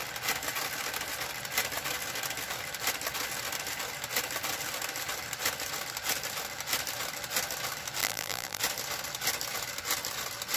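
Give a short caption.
Brother knitting machine's motorised garter carriage running along the needle bed as it knits a row: a steady motor whir with constant fast clicking of the needles.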